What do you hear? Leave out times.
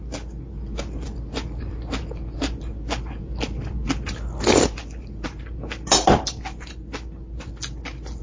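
Someone eating bean sprouts mixed with radish salad from a stainless steel bowl with a metal spoon: chewing and crunching, with the spoon clinking and scraping against the bowl several times.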